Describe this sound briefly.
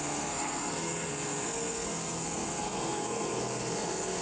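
Richpeace single-head quilting machine running, its needle head stitching through the quilt as the carriage moves.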